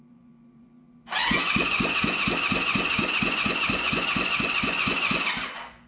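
Electric starter cranking a 1978 Honda CB550 inline-four engine over for about four seconds, a high starter whine with an even pulse of about five beats a second, starting about a second in and stopping near the end. The engine is being cranked for a compression test on cylinder one.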